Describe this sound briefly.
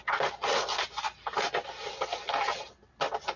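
Small irregular clicks and taps from hands handling things on a desk.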